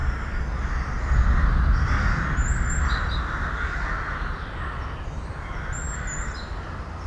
Hautmont, France - Unhappy crows
Into the abandoned and literally pulverized Haumont bunker, a large colony of crows keeps an eye on the babies on the nests. Birds are very unhappy I'm here. During a small storm, with a very unfriendly neighborhood, a completely destroyed bunker and all this crows, I just find the place oppressive.